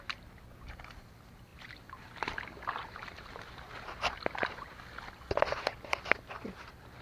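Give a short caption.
Hands digging and scooping wet mud out of a water-filled hole while hunting eels.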